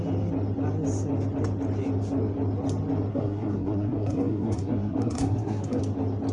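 Steady low motor hum with a regular throb, under scattered light rustles and ticks of cloth being handled and pressed.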